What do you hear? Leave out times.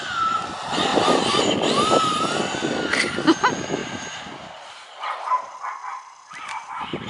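Traxxas Slash and Rustler RC trucks driving on a paved street, their motors whining up and down in pitch over tyre noise, in bursts with short lulls.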